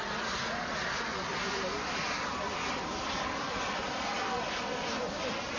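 Firework fountains (bana) spewing showers of sparks with a steady, loud rushing hiss.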